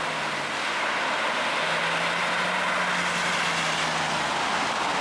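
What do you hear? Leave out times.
Cars and a pickup truck driving through floodwater standing on a street, their tyres throwing up spray with a rushing splash, over the hum of their engines. Several passes swell and fade one after another.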